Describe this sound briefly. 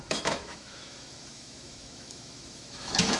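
Metal cookware clattering on a gas range: a sheet pan set down onto the stovetop with a short scrape and a couple of knocks.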